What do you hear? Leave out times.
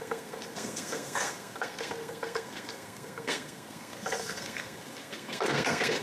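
Soft rustling, taps and clicks of fabric being pressed and handled with a small iron on a wool pressing mat.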